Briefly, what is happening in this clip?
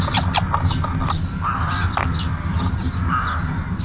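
Garden birds singing and calling, with many short chirps and call notes, over a steady low background hum.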